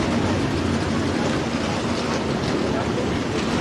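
Dirt super late model race car engines running low and steady as the cars roll slowly off the pace after the checkered flag, heard faintly under a general track-noise hum.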